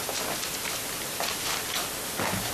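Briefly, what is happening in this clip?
Gordon Setter puppies scuffling and tugging at a plush toy on newspaper-covered carpet: scattered light clicks and brief rustles at irregular times.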